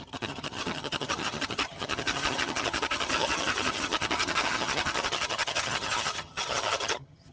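Hand saw cutting through a wooden handle with rapid back-and-forth strokes. The sawing stops about a second before the end, followed by a single sharp knock.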